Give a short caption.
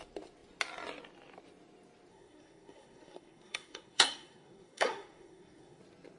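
Spoon clinking and scraping against a plate: scattered light clicks.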